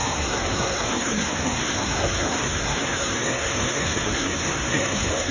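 Indoor artificial waterfall pouring down a rock wall into a large aquarium: a steady, even rush of falling water.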